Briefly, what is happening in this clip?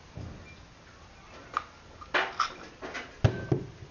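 A cleaver chopping raw chicken thighs on a wooden cutting board: a quick run of sharp strikes.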